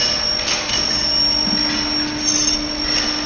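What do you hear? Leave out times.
Chain conveyor of an induction annealing line running.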